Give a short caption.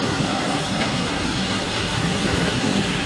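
Jet noise of a Panavia Tornado's twin RB199 turbofan engines as the jet passes overhead.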